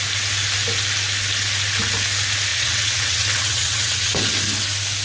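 Meat pieces sizzling as they fry in a hot pan, stirred with a wooden spatula, with a sharp knock of the spatula about four seconds in. A steady low hum runs underneath.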